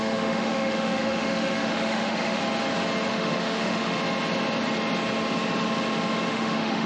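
Engine running steadily at one constant speed, with a continuous hum, as the sprayer tank is filled through a hose from the tender trailer's totes.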